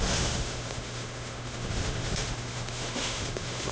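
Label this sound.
handling noise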